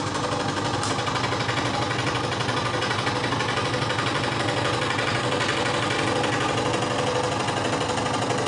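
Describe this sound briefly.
Einhell TC-SS 405 E electric scroll saw running at a low stroke speed, its spiral blade moving rapidly up and down as it cuts through plywood: a steady, fast chatter.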